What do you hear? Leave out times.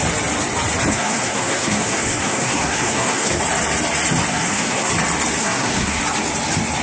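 Steady rush of water from a wastewater filter-press treatment machine, with filtrate pouring from its row of outlet taps into the collection trough and the machine's pump running underneath.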